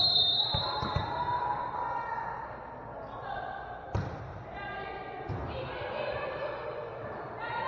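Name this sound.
volleyball game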